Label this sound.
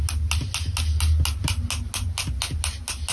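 paintbrush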